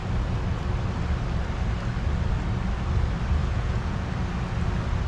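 Steady rush of water flowing below a dam spillway in heavy current, with a strong low rumble underneath.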